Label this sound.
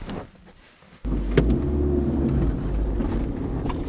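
car engine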